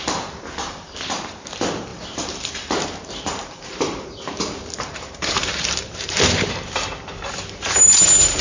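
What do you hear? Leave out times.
Footsteps walking at a steady pace on a stone floor.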